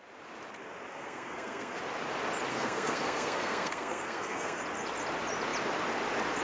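River water rushing through a rapid around a log raft, a steady noisy rush that fades in at the start, with a few faint high chirps above it.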